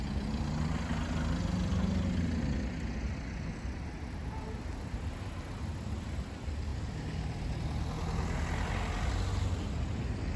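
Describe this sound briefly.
City street traffic: a steady low rumble of road vehicles, with several passing by and swelling louder.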